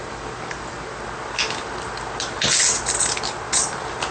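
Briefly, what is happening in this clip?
A glass soju bottle being handled.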